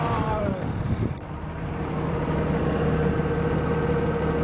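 Ford F650 rollback truck's engine idling with a steady hum; a whine falls in pitch during the first second.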